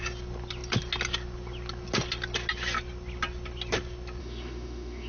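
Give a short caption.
A shovel digging into dry earth.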